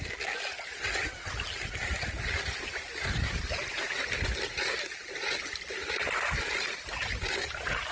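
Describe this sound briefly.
Wind rumbling on the microphone over lapping, splashing shallow lake water as a man wades.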